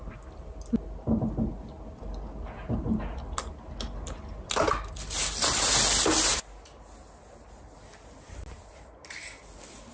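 Clear plastic bag crinkling and rustling as it is handled, loudest for about two seconds near the middle and then stopping abruptly, with a few soft knocks of containers on the table before it.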